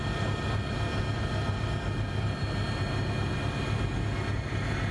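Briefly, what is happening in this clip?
Cabin noise of an Agusta A109S Grand twin-turbine helicopter in flight. A loud, steady low drone from the rotor and engines, with thin steady turbine whines on top.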